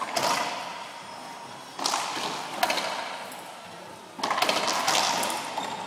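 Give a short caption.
Racquetball rally: sharp cracks of racquet on ball and of the ball off the court walls, several in a row at uneven gaps, each ringing on in the enclosed court's echo.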